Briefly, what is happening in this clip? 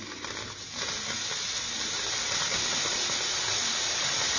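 Small electrolytic capacitor connected in reverse polarity hissing as it overheats and vents under a current of about 8 amps: the sign of the capacitor failing.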